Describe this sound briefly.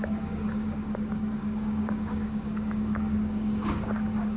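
Motorcycle engine idling with a steady hum.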